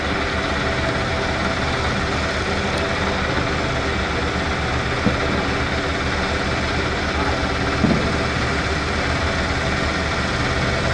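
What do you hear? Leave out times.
A steady mechanical hum, with three short knocks.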